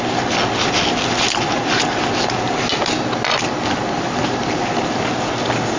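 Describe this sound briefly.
Sparse crackles and clicks of a freshly baked bread loaf being cut, handled and chewed.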